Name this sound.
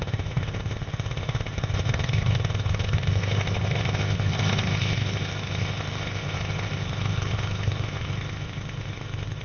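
ATV engine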